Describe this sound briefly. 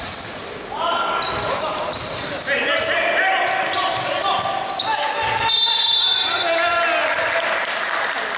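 Basketball game on an indoor hardwood court: the ball bouncing, many short high-pitched sneaker squeaks on the floor, and players calling out, all echoing in a large hall.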